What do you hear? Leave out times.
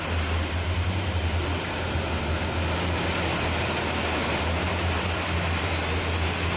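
Small waves washing up a sandy beach: a steady wash of surf that swells and eases slowly, over a constant low hum.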